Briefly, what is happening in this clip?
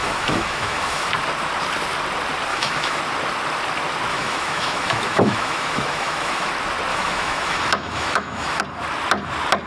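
Hammering on wood.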